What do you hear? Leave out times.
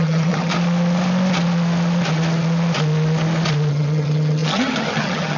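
Porsche 911 GT3 Cup race car's flat-six engine running loud at a steady raised speed.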